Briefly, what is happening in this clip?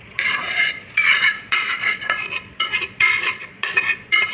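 A metal spatula scraping and clanking against a metal cooking pot as cooked mutton is spooned onto fried onions and tomatoes.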